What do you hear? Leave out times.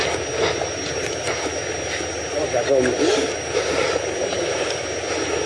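Scuffling with scattered knocks and wordless human voices.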